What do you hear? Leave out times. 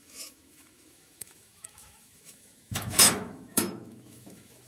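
Metal ladle clanking and scraping against a steel pot of food.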